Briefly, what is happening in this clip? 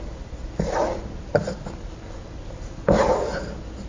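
Wooden spoon stirring mini marshmallows in a metal pot.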